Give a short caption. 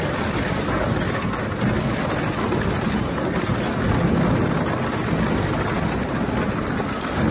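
Twin-shaft shredder tearing up a scrap motorcycle, its cutter rotors crunching through the metal frame and plastic bodywork. The machine makes a loud, continuous grinding and crunching noise with no pauses.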